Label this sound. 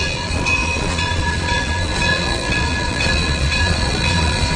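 locomotive bell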